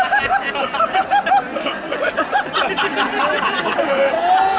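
Spectators in the stands laughing and shouting in quick, short syllables close to the phone, over crowd noise, with one long drawn-out call near the end.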